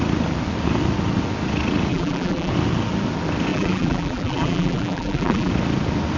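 Blue British Shorthair cat purring softly while kneading a blanket, in a slow, even rhythm. A single small click comes about two-thirds of the way in.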